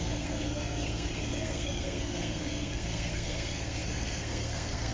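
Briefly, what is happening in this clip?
The engines of a dump truck and an asphalt paver running steadily, a constant low mechanical drone, as asphalt is loaded into the paver.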